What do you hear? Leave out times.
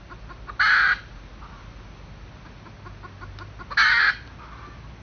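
Junglefowl hen cackling.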